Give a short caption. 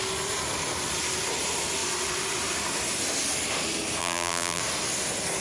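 High-pressure washer jet blasting water onto a tipper truck's steel tailgate and rear chassis: a loud, steady hiss of spray.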